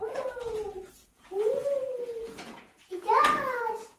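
A toddler vocalizing without words: three short high-pitched calls that glide up and down in pitch, the last one near the end.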